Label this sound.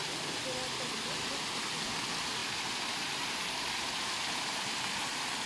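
waterfall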